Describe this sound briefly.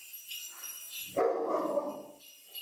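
Rottweiler barking at a sound played from a phone.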